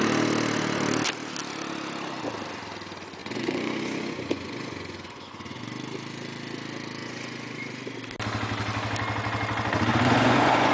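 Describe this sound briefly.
ATV engine running. First a quad crosses standing water.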